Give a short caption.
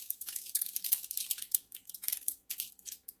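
Clear plastic wrapping around a bundle of bagged diamond-painting drills crinkling as it is handled and turned over. The crinkling goes on and off.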